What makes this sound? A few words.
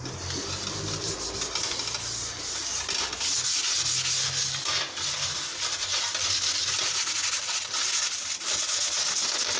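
steel wool scrubbing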